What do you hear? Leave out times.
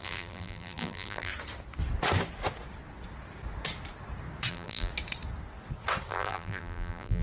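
Backyard hens clucking now and then.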